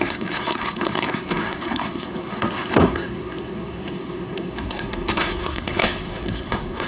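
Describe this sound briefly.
Clear plastic shrink wrap being torn and crumpled off a sealed hockey card hobby box, in irregular crinkles and sharp snaps.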